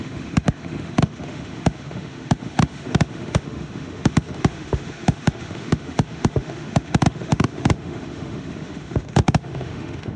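Aerial fireworks display: a rapid, irregular series of sharp bangs and crackles over a continuous low rumble, cutting off suddenly near the end.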